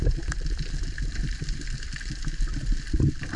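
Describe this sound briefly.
Underwater sound picked up by a diver's camera on a reef dive.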